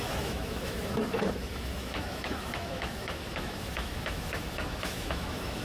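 Two knocks, then a quick, even run of light ticking taps, about four a second, lasting some three seconds.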